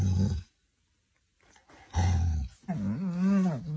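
A chocolate Labrador growling: two short low growls, then a longer wavering growl in the last second.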